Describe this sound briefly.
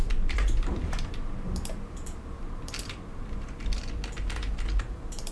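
Typing on a computer keyboard: irregular runs of key clicks.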